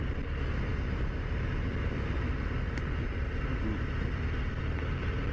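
Harley-Davidson FXDR 114's Milwaukee-Eight 114 V-twin engine running steadily while the motorcycle cruises down the road, a low, even rumble.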